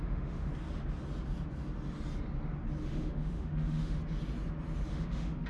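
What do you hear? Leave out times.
Wide-tip paint marker rubbing across a smooth painted panel in short scratchy strokes, one after another.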